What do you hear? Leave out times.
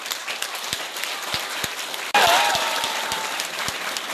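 Audience applauding.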